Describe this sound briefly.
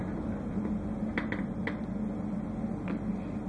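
A steady low mechanical hum, with a handful of short light clicks scattered through it.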